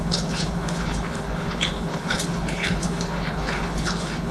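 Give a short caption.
Close-up eating sounds: chewing and biting into crispy pata (deep-fried pork knuckle), with sharp crunches of the fried skin now and then.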